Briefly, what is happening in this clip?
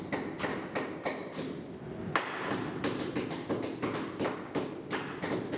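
A heavy butcher's blade chopping through bone-in beef ribs on a steel table.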